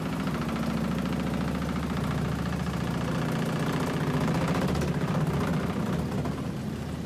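Kuppet twin-tub portable washer's spin dryer running at speed: a loud, steady motor hum as the spin basket spins the water out of the clothes.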